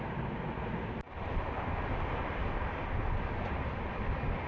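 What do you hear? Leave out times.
Running noise of a moving passenger train heard from an open coach doorway: a steady rumble of wheels on rail with rushing air.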